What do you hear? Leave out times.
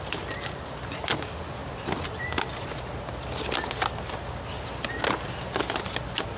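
A folded paper pocket guide being unfolded and handled, with irregular crisp crackles and rustles of the paper.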